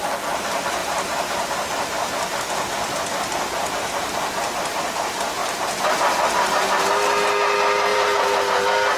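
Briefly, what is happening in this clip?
HO-scale model tank-car train running along the track, its wheels clicking in a fast, even rhythm.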